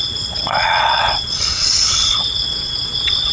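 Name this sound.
crickets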